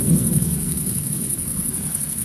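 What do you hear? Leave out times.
Thunder.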